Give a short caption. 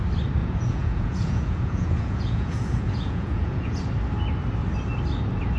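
NJ Transit Multilevel train hauled by an ALP-45DP locomotive pulling away: its low rumble slowly fades as it recedes. Birds chirp throughout.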